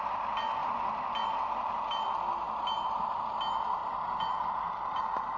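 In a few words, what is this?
locomotive bell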